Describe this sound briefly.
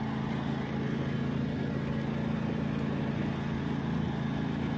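Riding lawn mower's small engine running steadily under way.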